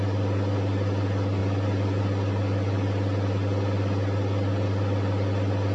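Steady low electrical hum with an even hiss, unchanging in level throughout: background hum of the room's equipment.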